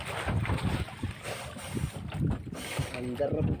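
Wind buffeting the microphone and sea water moving around a small outrigger boat drifting with its engine off, with voices near the end.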